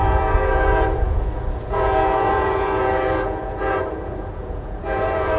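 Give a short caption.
Diesel locomotive's multi-chime air horn blowing a series of blasts.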